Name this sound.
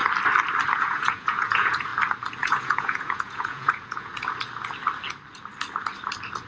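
crowd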